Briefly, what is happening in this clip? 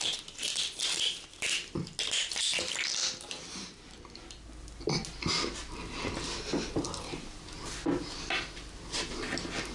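Close-miked handling of gummy eyeball candies: clear plastic packaging crinkling and clicking, with short taps on the table and the wet sounds of a gummy being bitten and chewed.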